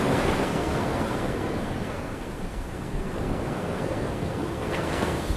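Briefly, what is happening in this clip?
Ocean surf on a beach.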